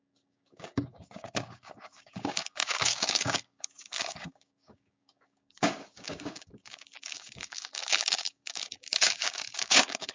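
A trading-card box being opened by hand and a foil card pack torn open. The sound is bouts of rustling, tearing and crinkling foil, with a short lull in the middle.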